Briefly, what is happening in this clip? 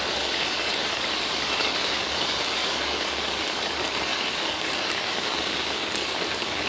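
Steady rain falling on a wet road and foliage, an even hiss.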